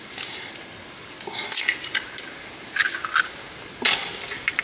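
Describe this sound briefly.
Eggs being cracked on the rim of a plastic bucket and dropped into dry bait mix: scattered sharp taps and shell cracks.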